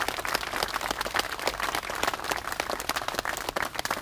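A crowd applauding: dense, irregular clapping that dies away just before the end.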